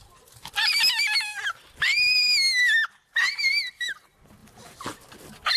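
Jagdterrier puppy whining in very high-pitched squeals: four drawn-out calls, each about a second long, the first one wavering. The calls start about half a second in.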